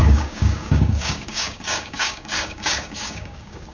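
Hand-pumped trigger spray bottle squirting liquid onto a paper towel: a quick run of short hissing sprays, about two a second, that stops a little after three seconds in.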